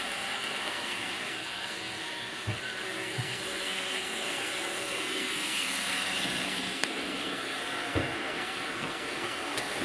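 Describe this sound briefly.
Roomba robot vacuum running with a steady hiss, with a few soft thumps.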